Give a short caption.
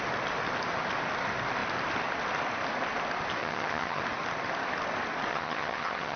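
A large hall audience applauding.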